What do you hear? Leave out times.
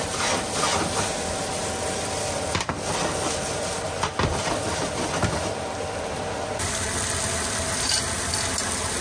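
Yogurt-marinated chicken sizzling in hot oil over fried onions and spices in a pot.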